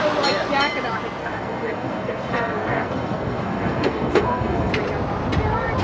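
Electric trolley car running on street track toward the listener, a steady rumbling haze with a few sharp clicks in the second half, while people's voices talk over it.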